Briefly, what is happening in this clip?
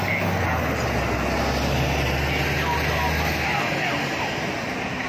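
Road traffic.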